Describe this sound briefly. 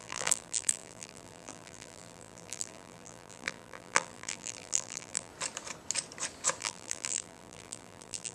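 Quick, irregular runs of small sharp clicks and taps from a screwdriver and small metal screws and parts being handled during laptop disassembly.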